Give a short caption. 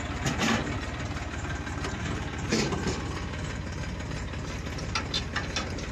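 Tractor engine idling steadily, with several sharp metal clanks as the trailer hitch pin and its chain are worked into the drawbar.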